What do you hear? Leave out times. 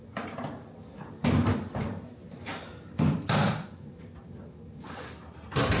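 Hotel room entry door opened and shut as luggage is brought in: a string of separate clunks and thuds.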